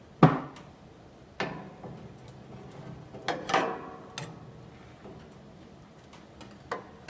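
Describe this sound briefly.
Slotted kitchen spoon clinking and knocking against the maple syrup evaporator pan while foam is skimmed off the boiling sap.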